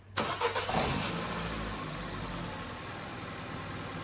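Car engine started with a portable jump starter clamped to its battery: it cranks and fires about a third of a second in, flares briefly, then settles into a steady idle.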